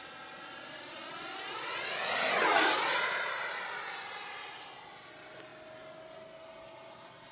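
80mm electric ducted fan F-86 Sabre RC jet on a 6S battery making a high-speed low pass: a whooshing fan whine that swells to its loudest about two and a half seconds in, drops in pitch as the jet goes by, then fades as it flies off.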